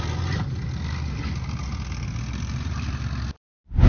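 Tracked armoured vehicle's engine running as it drives hard over a dirt mound, a steady low sound that cuts off suddenly near the end.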